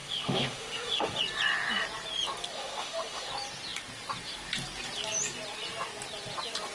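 Domestic chickens clucking, with many short, high falling calls scattered through. Close eating sounds from fingers mixing rice and from chewing, with a few sharp clicks.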